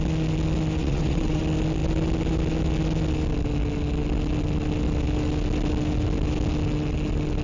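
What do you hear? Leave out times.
A small electric FPV aircraft's motor and propeller in flight, heard from on board as a steady drone over heavy wind rumble.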